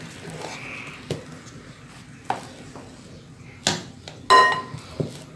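Utensil knocking and scraping against a metal mixing bowl while cream is folded gently into a chocolate mousse mixture: a handful of scattered light knocks. The loudest, about four and a half seconds in, rings briefly like metal.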